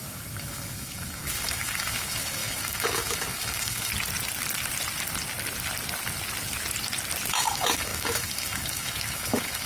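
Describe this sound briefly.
Tofu-egg fritters deep-frying in hot oil.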